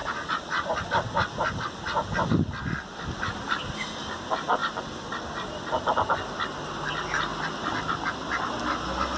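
White domestic ducks quacking in several quick runs of short calls.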